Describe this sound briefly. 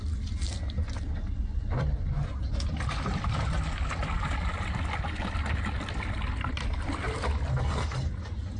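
Water trickling and splashing from a plastic watering can as it wets a concrete-block wall and is refilled.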